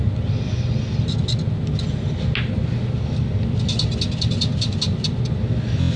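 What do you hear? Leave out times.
Kool-Aid powder shaken and poured from its container into a foam cup.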